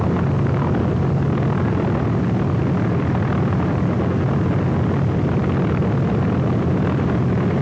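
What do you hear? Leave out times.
Piston engines of WWII fighter planes running up and taking off: a steady rumbling drone.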